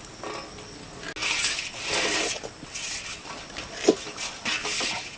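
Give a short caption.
A spatula stirring and scraping a pan in a series of hissing strokes, with a few sharp knocks against the pan.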